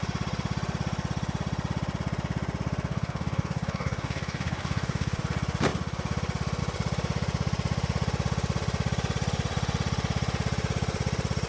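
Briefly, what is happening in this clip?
John Deere LA125 riding lawn mower's engine running steadily at idle.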